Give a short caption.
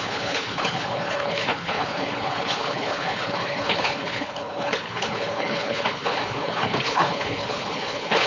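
Canon imageCLASS MF229dw black-and-white laser multifunction printer running an automatic two-sided copy job. The document feeder pulls the originals through while the printer feeds and prints the sheets.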